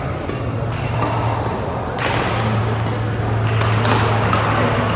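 Badminton hall sounds: sharp racket strikes on shuttlecocks from the courts, several times, over a steady low hum.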